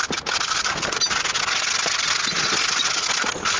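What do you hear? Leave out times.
Brake shoe lining on an old motorcycle drum brake plate being filed by hand.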